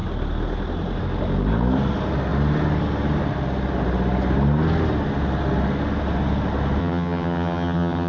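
Off-road vehicle's engine running under way on a rough dirt track, heard from inside the cab, revving up and easing off about one and a half seconds in and again about four and a half seconds in.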